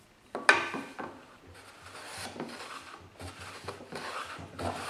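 Metal hand plane, run on its side against a bench hook, taking a series of rasping shaving strokes across the rough cross-cut end of a board to straighten and square it. A sharp knock comes as the first stroke starts, under a second in.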